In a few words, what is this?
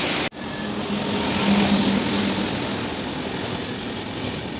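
train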